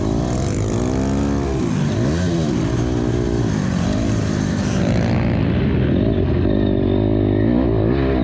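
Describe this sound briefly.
Motocross bike engine being ridden hard, its pitch rising and falling again and again as the rider opens and closes the throttle and shifts.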